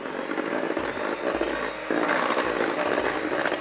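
Electric hand mixer running, its twin beaters whirring through thick cake batter in a stainless steel bowl. It gets louder about two seconds in.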